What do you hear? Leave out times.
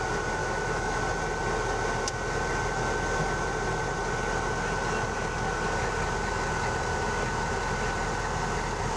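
Vehicle engine idling steadily, with a thin, steady high whine over it.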